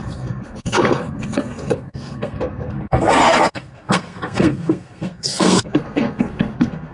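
Household cleaning and handling noises: a run of short knocks and plastic clatter with a few brief brushing rushes, from a broom sweeping a tiled floor and a plastic folding basin being handled.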